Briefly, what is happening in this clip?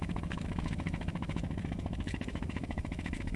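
Low, steady rumble of wind buffeting the microphone.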